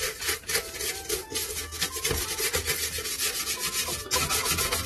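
Toothbrush scrubbing soapy detergent water over the slotted grille of a plastic radio cabinet, in rapid back-and-forth strokes, several a second, with a short pause near the end.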